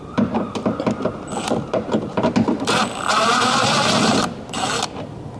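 Cordless power tool on a long extension undoing an 8mm bumper fixing inside a wheel arch: a few clicks and knocks as the socket is worked onto the fastener, then the tool's motor whirs for about a second and a half, two and a half seconds in, as it spins the fixing out.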